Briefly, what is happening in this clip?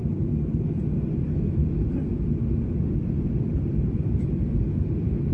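Cabin noise of a Boeing 737 rolling out on the runway just after landing.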